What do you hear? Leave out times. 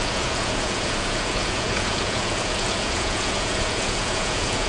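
Dakgangjeong glaze with peanuts sizzling steadily in a frying pan as fried chicken wings are laid in and turned to coat.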